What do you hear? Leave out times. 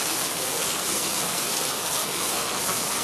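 Heavy rain falling in a steady, dense downpour.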